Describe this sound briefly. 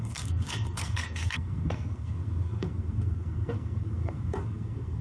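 Thin foil wrapper of a Kinder Surprise chocolate egg crinkling and tearing as it is peeled off by hand, in several short bursts, with scattered small clicks and taps afterwards. A steady low hum runs underneath.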